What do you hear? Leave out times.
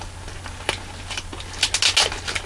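Plastic DVD cases and packaging being handled: irregular sharp clicks and taps.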